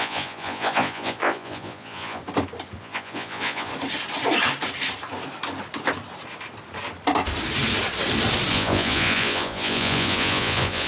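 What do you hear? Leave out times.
A paint roller on an extension pole being rolled back and forth across a ceiling, a wet, rasping rub in repeated strokes.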